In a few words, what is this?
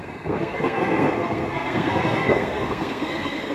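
diesel locomotive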